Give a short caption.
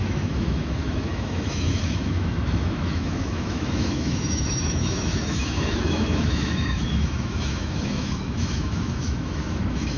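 A long train rolling past, with a steady rumble of wheels on rails and thin high-pitched wheel squeal over it.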